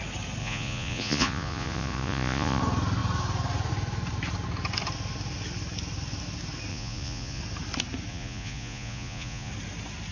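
Low steady rumble of a motor vehicle running nearby, growing louder about two and a half seconds in and then easing off, with a few sharp clicks.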